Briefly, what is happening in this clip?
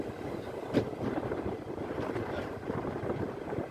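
Running noise of a moving passenger train at an open coach window, with wind on the microphone. A few sharp knocks cut through the rumble.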